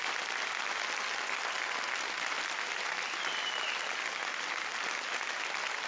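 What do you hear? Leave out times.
Audience applauding steadily: dense, even clapping from many hands.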